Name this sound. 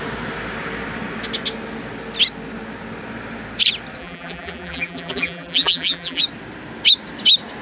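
sparrow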